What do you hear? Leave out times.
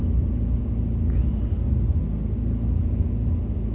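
Rheem heat pump water heater running steadily, a low hum and rumble. It is working in near-freezing air with its freeze sensors removed, so it keeps making warm water while its core freezes over.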